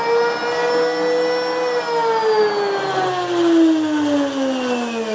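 A c.1957 Bridges-Tool Power electric drill motor, wired straight to the mains with its switch removed, running on a test start with a steady high whine. About two seconds in, the motor slows and its whine falls steadily in pitch.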